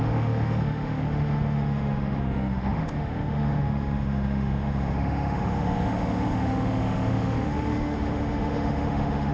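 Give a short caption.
KTM 1290 Super Adventure S's V-twin engine heard from on board, revving up and down through the gears with wind rushing over the microphone.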